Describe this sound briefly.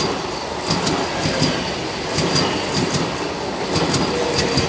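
Vande Bharat Express electric trainset sounding its horn as it approaches.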